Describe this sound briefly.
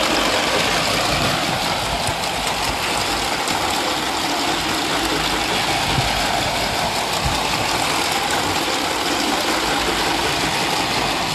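Motorised Lego passenger train running along plastic Lego track.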